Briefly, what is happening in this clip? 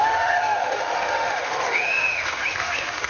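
An audience applauding and cheering, with long drawn-out whoops over steady clapping.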